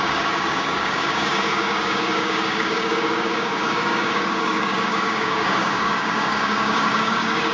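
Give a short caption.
LARC LX amphibious vehicle's diesel engines idling steadily.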